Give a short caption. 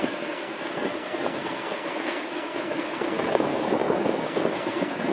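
Steady rush of churned water and wind from a pilot boat running alongside a moving ship, under a constant engine drone with no let-up.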